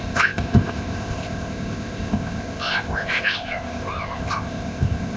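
Children's short high-pitched squeals and voices, a few seconds apart, over the steady hum of the bounce house's air blower.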